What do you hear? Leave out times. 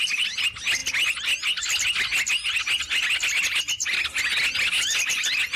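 Yellow-vented bulbul calls: a loud, unbroken stream of fast, overlapping chattering notes, a lure recording for trapping the species.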